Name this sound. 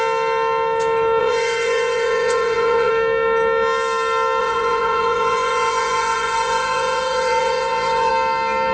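locomotive horn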